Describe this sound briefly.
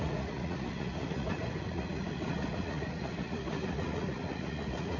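Freight train of coal hopper wagons rolling past at slow speed: a steady rumble of wheels on rail, with a faint high whine over it.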